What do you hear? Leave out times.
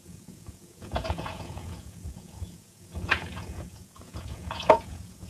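Hands squeezing and crushing soft reformed blue gym chalk and loose chalk powder in a steel bowl: an uneven stream of soft, crumbly crunches with a few louder cracks, played back at double speed.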